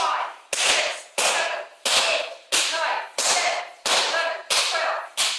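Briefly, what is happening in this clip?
Muay Thai kicks landing on a kick pad held by a trainer.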